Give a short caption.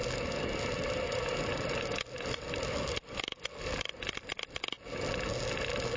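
A moving vehicle's running noise mixed with wind rush on a vehicle-mounted camera's microphone, a steady, loud noise.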